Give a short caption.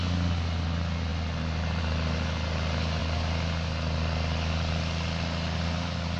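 New Holland TS6.125 tractor's four-cylinder diesel engine running steadily as it works the field, slowly fading as it moves away.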